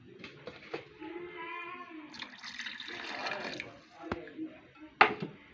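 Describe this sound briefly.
Water poured into a pan of fried chicken masala, with a spatula stirring it and knocking against the pan again and again.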